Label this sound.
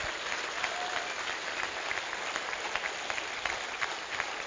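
applause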